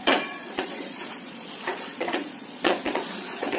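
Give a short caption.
Flat metal spatula scraping and knocking against a metal kadai as thick besan roasting in ghee is stirred, with irregular sharp clanks over a low sizzle. The ghee has begun to separate from the roasting gram flour.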